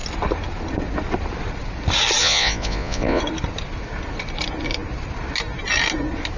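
Via ferrata lanyard carabiners clinking and scraping on the steel safety cable and rock as the climber moves up: a brief rustle about two seconds in, then a few sharp single clicks.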